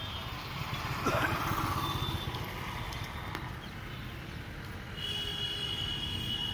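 Outdoor road traffic noise: a steady low rumble of vehicles, swelling a little over half a second in. A high steady whine joins about four and a half seconds in.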